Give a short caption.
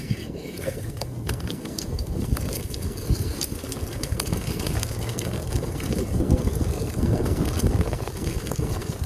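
Electric-assist bike riding along a snow-covered trail: a steady low rumble of tyres over snow and wind on the handlebar-mounted microphone, with frequent small knocks and rattles from the bike.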